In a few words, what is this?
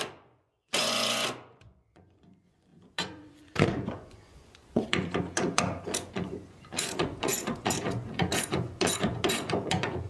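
ratchet wrench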